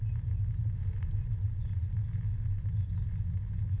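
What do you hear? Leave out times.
Car driving on a wet road, heard inside the cabin as a steady low rumble of engine and tyres.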